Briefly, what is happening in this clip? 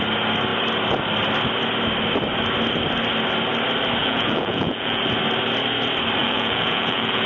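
A vehicle's engine running, with tyre and body noise from a rough gravel track, heard from inside the vehicle.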